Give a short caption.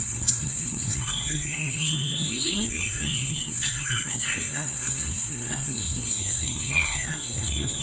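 Small birds chirping and twittering in many short calls, over a steady high-pitched whine.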